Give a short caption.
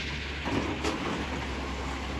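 Tata Hitachi hydraulic excavator running steadily, its diesel engine droning under a constant haze of noise.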